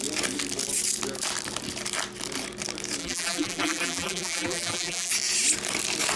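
Foil trading-card pack wrapper being torn open and crumpled by hand: irregular crinkling and crackling throughout.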